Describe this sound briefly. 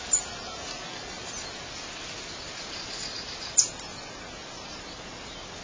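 Nature ambience of birds chirping over a steady hiss.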